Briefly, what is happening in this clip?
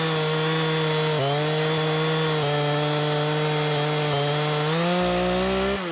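Husqvarna 460 Rancher two-stroke chainsaw at full throttle, ripping a cedar log lengthwise in an Alaskan chainsaw mill.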